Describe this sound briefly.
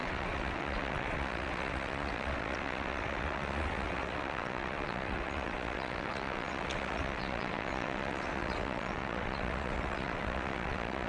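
A passing container ship, heard as a steady low rumble and hiss of engine and water.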